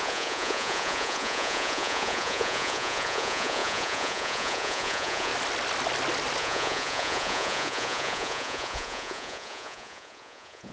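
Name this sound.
stream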